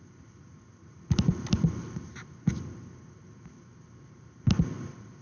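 Computer mouse clicking, mostly in quick double-clicks, four or five times with pauses of a second or more between.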